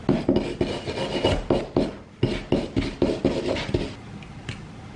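Razor blade scraping old gasket material, melted onto the metal, off a snowmobile fuel pump body: a run of short, irregular scrapes that die away about four seconds in.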